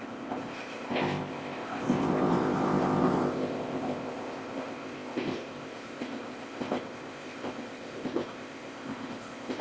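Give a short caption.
Interior running sound of a JR West KiHa 40 diesel railcar, heard from above its engine: continuous engine and running noise.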